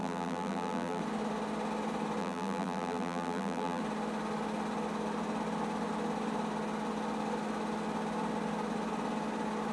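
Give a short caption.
Home-movie film projector running with a steady motor hum and whir.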